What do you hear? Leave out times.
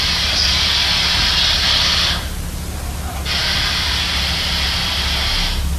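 Spirit box radio sweep giving out a steady hiss of static.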